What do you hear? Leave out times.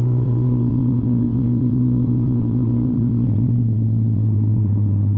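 2020 Suzuki Hayabusa's 1340 cc inline-four engine running under way, its pitch repeatedly rising as it accelerates and dropping at gear changes and off the throttle.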